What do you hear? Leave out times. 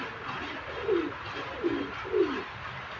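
Domestic pigeons cooing.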